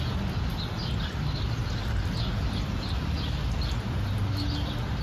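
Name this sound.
bird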